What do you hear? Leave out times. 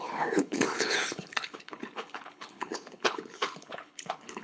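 Close-miked mouth sounds of a person chewing spicy beef small-intestine hot pot with rice: a steady run of quick wet clicks, smacks and crunches.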